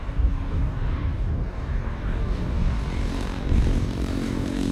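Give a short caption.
Jet airliner engines humming under a steady low rumble.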